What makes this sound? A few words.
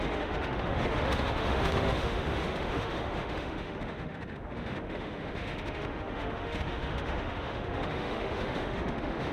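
wind noise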